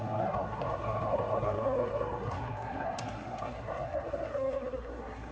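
Tokyu 9000 series train's VVVF inverter and traction motors whining, the tone gliding steadily down in pitch as the train slows, over a steady low rumble of wheels on rail. The glide starts again from a higher pitch about two and a half seconds in.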